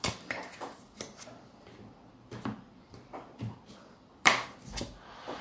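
Tarot cards being shuffled by hand: scattered crisp clicks and snaps of card on card, with a louder snap about four and a half seconds in.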